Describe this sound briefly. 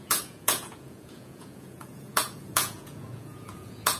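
About nine sharp metallic taps in short runs of two or three, as a new steering-head bearing race is tapped into place on a Keeway Cafe Racer 152 motorcycle.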